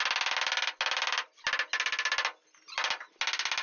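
A long wooden pole knocking rapidly against a granite floor slab as the slab is tamped down into its bed. It comes as short bursts of very fast rattling knocks with brief pauses between them.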